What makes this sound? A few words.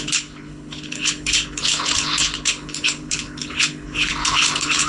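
camera mount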